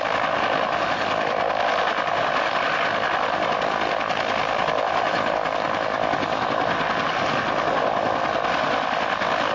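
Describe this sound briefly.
Bell UH-1 Huey-type helicopter running on the ground with its two-bladed main rotor and tail rotor turning: a loud, steady turbine whine with several held tones over rotor noise.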